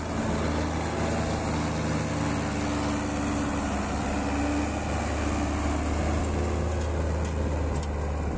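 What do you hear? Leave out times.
Belarus 510 tractor's diesel engine running steadily under heavy load while pulling a cultivator deep through the soil, its exhaust blowing thick black smoke.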